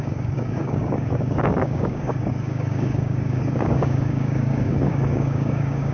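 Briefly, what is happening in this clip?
Motorcycle engine running steadily under way, with wind noise over the microphone and a few short sharp knocks.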